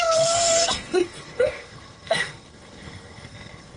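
A high-pitched whimpering cry, held steady for about a second, then three short yelps, fading to faint steady tones.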